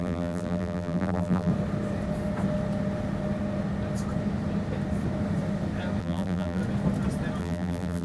stansted express
train from stansted airport to london city.
recorded july 18, 2008.